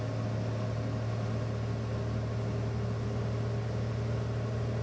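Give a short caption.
A 2007 New Flyer D40LFR transit bus's Cummins ISL diesel engine runs with a steady drone at an even cruising speed, heard from inside the passenger cabin. Tyre and road noise sits under it, with no marked revving or gear change.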